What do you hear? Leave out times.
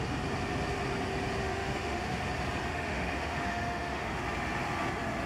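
Diesel engines of large modern tractors driving slowly past close by, a red Massey Ferguson towing a round baler with a Fendt following.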